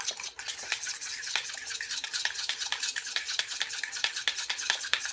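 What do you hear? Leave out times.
Egg and mayonnaise batter being beaten in a bowl with a metal utensil. A few separate knocks come first.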